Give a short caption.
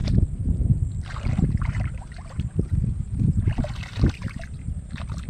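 Hands scooping and slapping wet mud and shallow water around the base of a cane fish trap: irregular squelches and splashes, over a low rumble of wind on the microphone.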